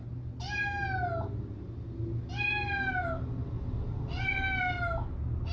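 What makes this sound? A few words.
cat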